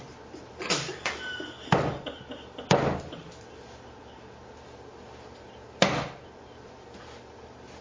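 A paper plate of whipped cream pushed into a face, followed by several sharp slaps, the loudest about one and a half, two and a half and five and a half seconds in.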